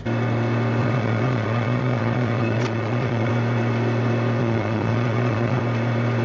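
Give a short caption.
Kubota tractor's diesel engine running steadily under way, with a few light rattles early on.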